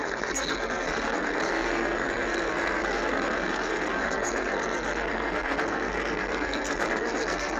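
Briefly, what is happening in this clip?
Sexton self-propelled gun on the move, heard from on board: its Continental R-975 radial engine running and its tracks squealing, a loud, steady din.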